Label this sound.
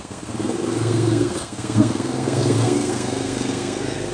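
engine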